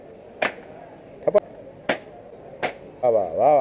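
Air rifle shots and balloons popping at a balloon-shooting stall: a series of sharp cracks, including a close double near the middle. Near the end a person's voice exclaims with rising and falling pitch.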